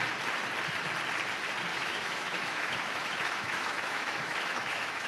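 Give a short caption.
Audience in a large lecture hall applauding steadily.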